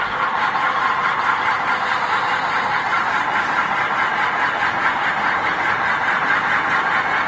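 Model railroad train running on the layout track: a steady whirring rush of wheels and motor with faint fast clicking, starting suddenly a moment in.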